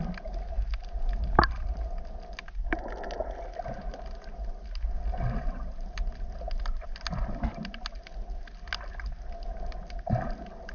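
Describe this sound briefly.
Muffled underwater sound picked up by a submerged camera.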